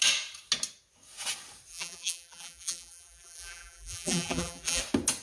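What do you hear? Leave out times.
Hand work on a manual-transmission shift linkage: scattered clicks, knocks and rubbing of parts being fitted and clipped into place, with pauses between.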